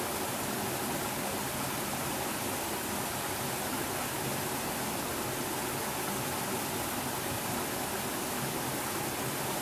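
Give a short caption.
Small mountain stream spilling over a low rocky cascade into a pool: a steady rush and babble of flowing water.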